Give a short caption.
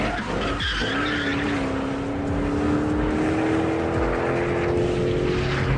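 Mercedes-Benz SL500 R129's M119 V8 driven hard.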